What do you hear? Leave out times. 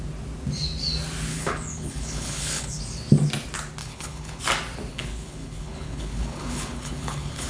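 Pet parakeets chirping and squawking in short, scattered calls, with a few brief rustling sounds between them over a low steady hum.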